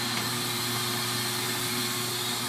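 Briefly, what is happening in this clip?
The vacuum motor of a vacuum seeder runs steadily, with a constant high hum.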